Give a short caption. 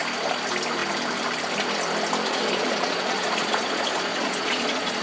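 Water running and splashing steadily into a garden fish pond.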